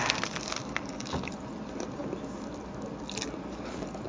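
Biting into a Subway sub sandwich, then chewing. The bite is loudest, about the first half second, followed by quieter chewing with faint scattered clicks.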